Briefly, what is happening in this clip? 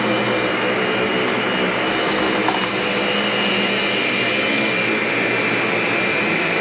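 Vacuum cleaner running steadily, with a high whine whose pitch dips and rises slightly now and then.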